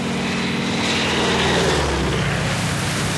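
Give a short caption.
Single-engine propeller plane flying low past.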